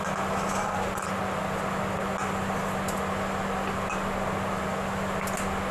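Scattered light clicks and taps of a steel bowl against a steel kadhai as sugar syrup is poured into milk, over a steady low hum.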